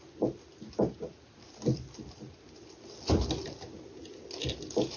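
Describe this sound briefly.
Scattered light taps and knocks of hands handling a bathtub drain fitting against the tub, irregularly spaced.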